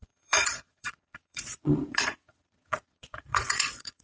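A metal spoon stirring chopped fruit and soaked chana in a glass bowl: scattered clinks and soft scrapes against the glass, with three louder clinks spread over a few seconds.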